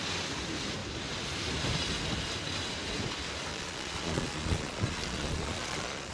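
Wind gusting over the phone's microphone: a steady rushing hiss with low, irregular buffeting that swells about one and a half seconds in and again about four and a half seconds in.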